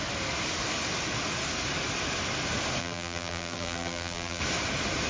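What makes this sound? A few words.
fireworks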